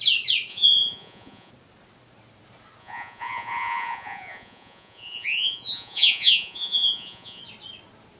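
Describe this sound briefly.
Oriental magpie-robin (kacer) singing.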